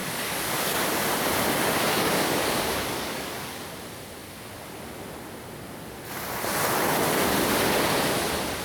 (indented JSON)
{
  "title": "Qianshuiwan, Sanzhi Dist., Taiwan - At the beach",
  "date": "2016-04-15 06:59:00",
  "description": "At the beach, Sound of the waves\nZoom H2n MS+XY + H6 XY",
  "latitude": "25.25",
  "longitude": "121.47",
  "altitude": "1",
  "timezone": "Asia/Taipei"
}